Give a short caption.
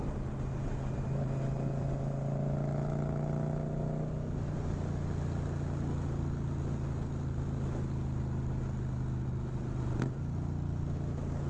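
Indian motorcycle's V-twin engine running at road speed under a rush of wind, its note rising and falling a little through the bends.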